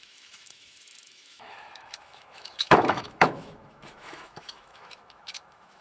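Steel parts of a Porsche 944 Turbo CV joint clicking and clinking together as the ball bearings, cage and inner race are handled in the outer housing, with two heavier metal knocks a little past two and a half seconds in.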